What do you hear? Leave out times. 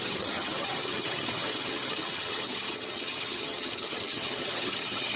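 Electric arc welding on a car's exhaust pipe.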